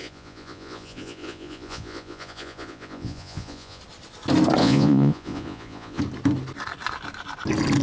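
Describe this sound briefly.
Washing at a bathroom sink.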